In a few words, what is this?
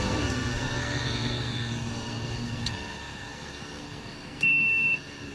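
boat engine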